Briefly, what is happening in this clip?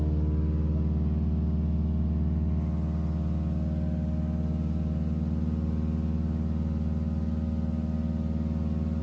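Single-engine floatplane's piston engine and propeller, heard from inside the cabin.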